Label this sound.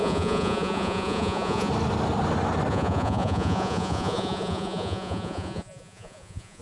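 vehicle engine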